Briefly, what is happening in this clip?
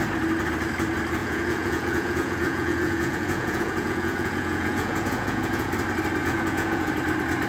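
Yamaha Excel V snowmobile's two-stroke engine idling steadily.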